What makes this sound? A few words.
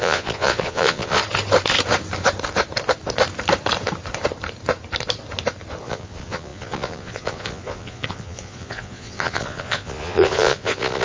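cookie chewing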